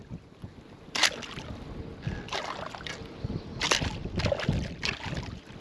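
Shallow water sloshing around a wading angler, with about four short, sharp splashes, as a caught fish is unhooked and put on a wade stringer.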